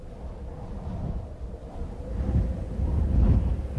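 Film soundtrack of high-altitude wind: a deep rumbling rush that swells and is loudest about three and a half seconds in, with a faint steady tone held above it.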